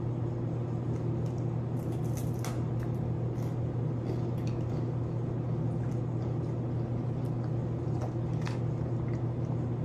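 A steady low hum, with a few faint clicks from chewing a candy.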